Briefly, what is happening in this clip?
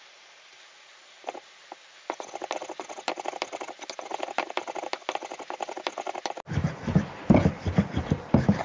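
Cumin and coriander seeds with a little salt being ground on a flat grinding stone by a round hand-held stone: repeated rolling and scraping strokes in a quick rhythm, the spices being worked down to a fine paste.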